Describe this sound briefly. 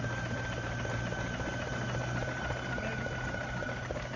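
Yanmar K6 single-cylinder hopper-cooled diesel stationary engine running with a rapid, even knock of firing strokes. A steady high whine sounds over it, sinking slightly in pitch.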